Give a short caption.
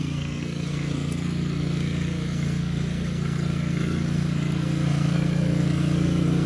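A motor running steadily with a constant low hum, slowly growing a little louder.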